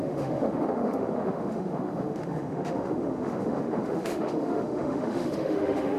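Steady noise of a car creeping through deep fresh snow, its engine and tyres running under wind buffeting the microphone, with a few faint crunches.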